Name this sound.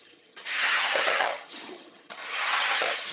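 carpet cleaning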